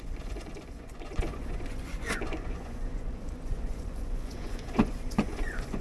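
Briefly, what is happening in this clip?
Knife carving roast pork with crackling on a plastic cutting board.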